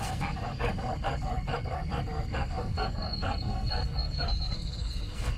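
A dog panting right at the microphone, about four to five quick breaths a second, stopping a little after four seconds in.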